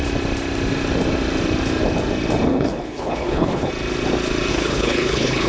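Honda TMX 155's single-cylinder four-stroke engine running under load as the motorcycle climbs a hill, with wind rushing over the microphone. The engine note dips briefly about two and a half seconds in, then carries on steadily.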